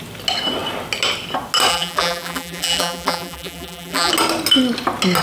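Metal spoons clinking and scraping against small glass bowls as several people eat, in irregular clinks, some ringing briefly.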